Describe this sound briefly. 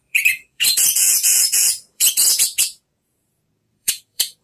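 Orange-headed thrush (anis merah) singing.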